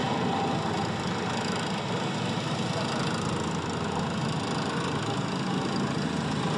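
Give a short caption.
Diesel engines of heavy earthmoving machines running steadily: a Bomag single-drum soil compactor and a wheeled scraper working the dirt.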